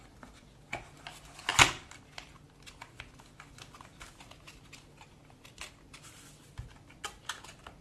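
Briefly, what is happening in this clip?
Cardboard boxes of a tarot deck being pried open and handled: scattered light taps, clicks and scrapes of cardboard.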